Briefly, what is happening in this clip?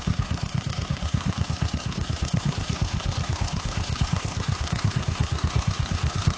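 A 1952 John Deere 40-S tractor's two-cylinder engine idling steadily with an even firing beat.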